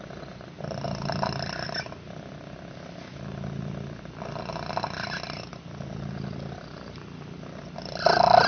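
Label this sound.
cat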